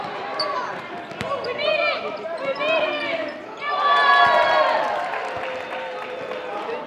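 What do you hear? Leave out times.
Sounds of a basketball game in a gym: a ball bouncing on the hardwood court, sneakers squeaking, and voices of players and spectators calling out.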